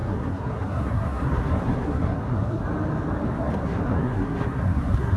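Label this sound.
rumble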